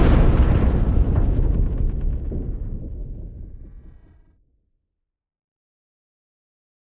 Sound effects > Other
Long Riser Hit PS-002
Effects recorded from the field.